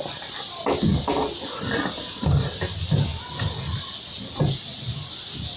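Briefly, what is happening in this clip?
Scattered knocks, clicks and scrapes as a plastic pipe and a wooden stick are handled and bound together with thin wire, over a steady hiss.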